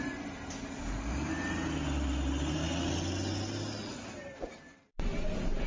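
Heavy truck engine running steadily, fading out about four and a half seconds in; after a brief silence a different rumbling vehicle sound cuts in.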